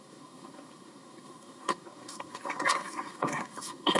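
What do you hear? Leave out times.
Small scissors snipping red felt pieces.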